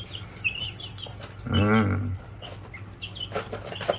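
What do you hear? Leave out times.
Young chicks peeping over and over in short high chirps, with occasional rustling of feathers and handling, over a steady low hum.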